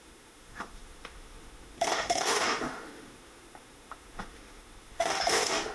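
Pneumatic air chisel hammering on a rounded-out Allen bolt in a VW water pump pulley, in two short bursts, the first about two seconds in and the second about three seconds later. It is an attempt to bite into the seized bolt head and shock it loose.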